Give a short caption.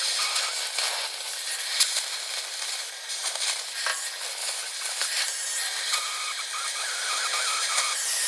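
Oxy-fuel gas cutting torch hissing steadily as it cuts steel stops off a bucket.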